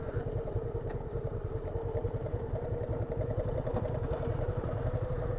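Motorcycle engine running steadily at low revs as the bike rolls slowly, heard from the rider's seat.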